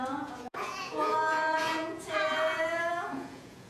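Young children's voices singing or chanting in unison, two long held phrases of about a second each. A momentary drop to silence comes under a second in.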